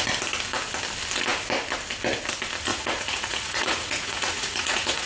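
Diced bacon frying in a fry pan over high heat: a steady sizzle with frequent sharp, irregular pops and crackles.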